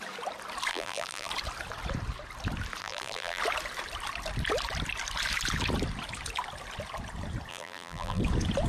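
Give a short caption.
Close splashing and sloshing in shallow stream water as a small trout on a fly line is brought to hand, with a hand dipping into the water.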